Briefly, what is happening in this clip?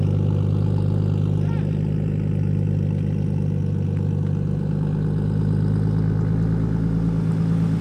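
Turbocharged BMW M52 inline-six in an E30 running through a new 3-inch stainless turbo-back exhaust.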